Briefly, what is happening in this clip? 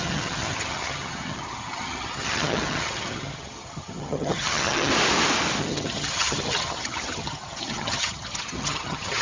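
Small waves washing up the beach in surges of hiss, with wind rumbling on the microphone.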